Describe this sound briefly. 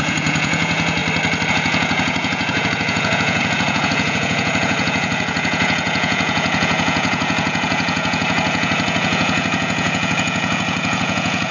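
Single-cylinder diesel engine of a Kubota G3000 two-wheel hand tractor running steadily while it pulls a plough through deep flooded paddy mud.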